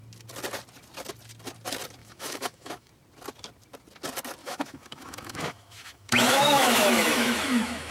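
Delta 12½-inch portable thickness planer's electric motor switched on, whining up for an instant and then winding down in falling pitch over about two seconds as its power cuts out: the sign of the planer tripping the circuit breaker.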